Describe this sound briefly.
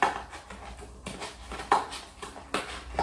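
Scissors cutting through cardboard in a series of irregular snips.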